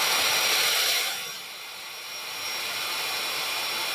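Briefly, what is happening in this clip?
Two knocks as a Parkside cordless power tool is handled.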